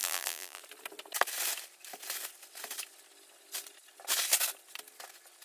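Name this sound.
crinkling material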